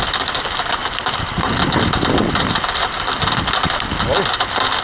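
Homemade cord sling being swung and let go, with a sharp snap about one and a half seconds in and a few lighter clicks later.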